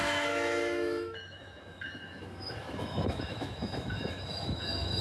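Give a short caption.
SunRail commuter train's horn sounding as it approaches a grade crossing.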